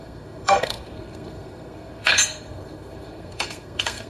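Metal clinks against an Instant Pot's stainless steel inner pot as a can is emptied and the soup stirred: two sharp clinks about a second and a half apart, the second ringing briefly, then lighter clicks near the end.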